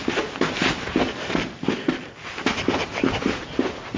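Sneaker footsteps on artificial turf: quick, light shuffle and crossover steps, about four a second.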